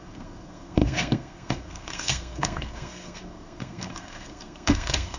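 Sealed foil trading-card packs being handled and pushed into stacks on a tabletop: soft crinkling and rubbing with a few light knocks. The knocks are loudest about half a second in and again near the end.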